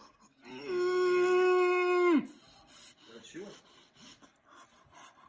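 A man's long held cry, steady in pitch for about a second and a half and then dropping off, followed about three and a half seconds in by a couple of short vocal sounds: his reaction to the burn of a piece of habanero pepper on his tongue.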